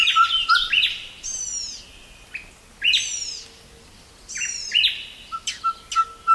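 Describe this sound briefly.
Several wild birds calling.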